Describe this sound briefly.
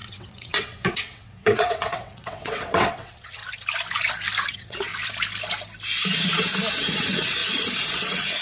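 Hands splashing and swishing blanched shepherd's purse greens about in a sink of cold water.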